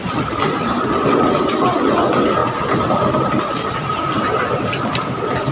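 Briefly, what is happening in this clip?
Busy airport terminal ambience while walking: a wheeled suitcase rolling over a tiled floor, footsteps and background crowd chatter, with a steady high hum and a few sharp clicks.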